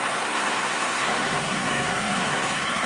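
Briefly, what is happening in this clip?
Yamakoyo SH7000DXE generator's 13 hp engine starting abruptly and running steadily on a small flow of natural gas, its pitch shifting up and down a few times as the gas valve is adjusted.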